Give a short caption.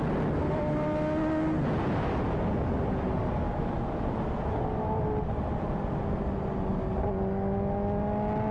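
Kawasaki Ninja H2R's supercharged inline-four engine under hard acceleration.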